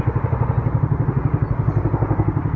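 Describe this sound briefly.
Boeing CH-47 Chinook tandem-rotor helicopter flying over.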